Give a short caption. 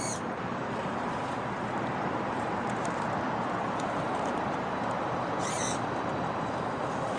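Shallow meltwater stream running, with the thin steady whine of a radio-controlled crawler's electric motor and gears as the truck drives through the water and up the snowy bank. A few short, sharp clicks come from the tyres and chassis on rock.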